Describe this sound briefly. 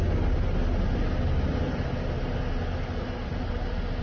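Large twin-turbine helicopter taking off and climbing away.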